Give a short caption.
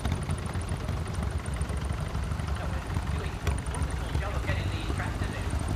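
Several vintage tractor engines running at low speed as a line of old tractors drives slowly past.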